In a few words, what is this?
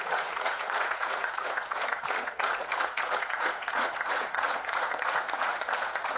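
applause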